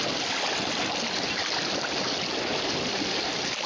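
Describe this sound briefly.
Sea water lapping and splashing close by, a steady wash broken by a few sharp slaps.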